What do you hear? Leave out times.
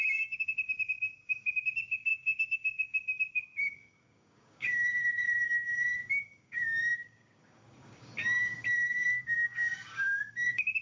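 White-rumped shama singing loudly.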